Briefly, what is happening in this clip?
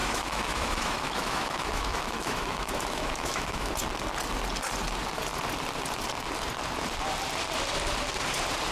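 Rain on a city street: a steady hiss with scattered light drip ticks.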